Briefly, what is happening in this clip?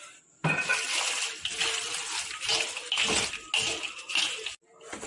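Broken Marie biscuits tipped from a glass bowl into thick melted chocolate in a wok and stirred in.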